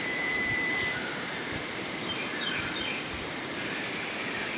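Steady outdoor background noise with no single clear source. A thin, held whistle-like note lasts about a second, starting shortly in. A few faint chirps come around the middle.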